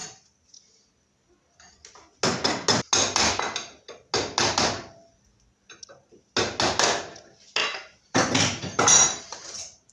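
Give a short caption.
Quick, rapid hammer blows of steel on steel against a propeller shaft held in a vise, in several bursts.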